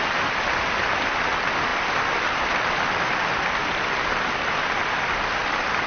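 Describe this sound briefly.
Concert audience applauding steadily, many hands clapping at once.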